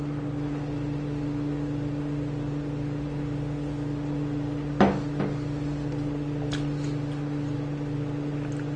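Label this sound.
hum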